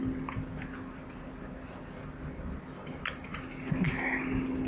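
Typing on a computer keyboard: faint, irregular key clicks, a couple of them louder a little past three seconds in.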